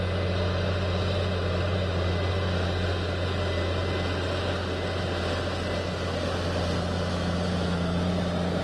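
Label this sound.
tractor engine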